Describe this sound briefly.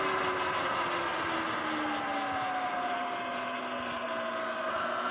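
Sur-Ron X electric dirt bike motor whining while riding.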